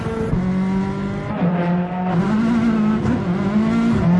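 Race car engine revving, its pitch holding steady and then rising and falling repeatedly as the throttle is worked.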